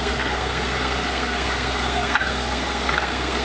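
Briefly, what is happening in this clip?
Truck-mounted borewell drilling rig running: a loud, steady engine drone with a constant deep hum underneath.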